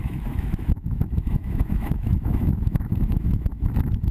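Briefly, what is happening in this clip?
Wind buffeting the microphone of a camera mounted on the deck of a racing sailing dinghy, a loud, low rushing with water hissing past the hull and spray spattering against the camera in frequent sharp hits.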